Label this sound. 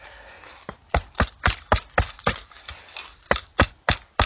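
hatchet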